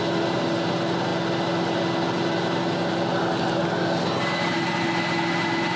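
Savage 1 portable carpet extractor's two Lamb 117500-13 vacuum motors, wired in parallel, running steadily under load: a constant whine over a rush of air being pulled through 215 feet of 2-inch hose.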